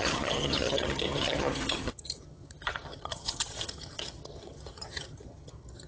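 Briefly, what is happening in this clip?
Close-miked sounds of people biting into and chewing pizza.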